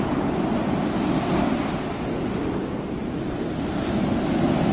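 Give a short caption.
Rushing sea waves and wind, swelling and easing in slow surges.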